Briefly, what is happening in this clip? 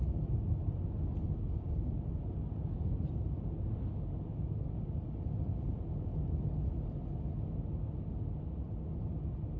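Steady low rumble of a car driving at road speed, heard inside the cabin: road and engine noise, with a few brief louder bumps.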